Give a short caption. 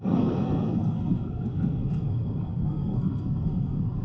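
Steady low rumble of Boeing 777-300ER cabin noise in cruise, the airflow and engine noise heard from an economy seat.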